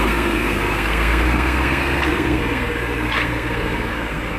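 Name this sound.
backhoe loader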